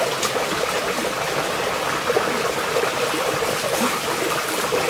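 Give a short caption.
Shallow stream running over rocks, a steady rush of water.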